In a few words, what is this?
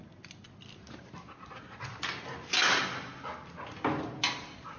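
dog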